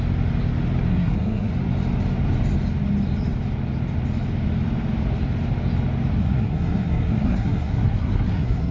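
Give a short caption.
Steady low drone of a double-decker bus's engine and running gear, heard from inside the upper deck while it drives through city traffic, with a few steady low hum tones under it.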